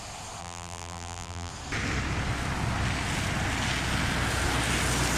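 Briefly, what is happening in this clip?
Car traffic on a wet, slushy road.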